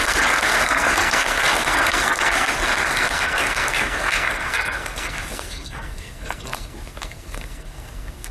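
Audience applauding, a dense clatter of many hands that dies away about five to six seconds in, leaving only a few scattered claps.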